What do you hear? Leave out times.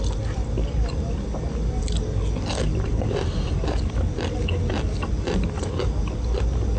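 A person chewing food close to the microphone, with many short, crisp crunches and clicks coming irregularly.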